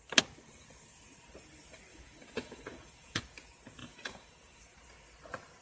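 Plastic interior trim panel being pried loose, its clips snapping free: one loud snap about half a second in, then several lighter clicks and knocks over the next few seconds.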